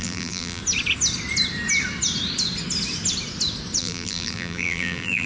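Birds chirping, with a quick run of short, sharp, downward-sweeping notes through the middle, over a low steady background rumble.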